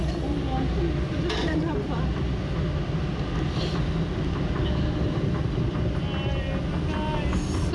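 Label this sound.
amusement ride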